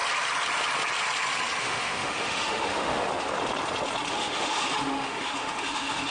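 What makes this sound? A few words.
car engine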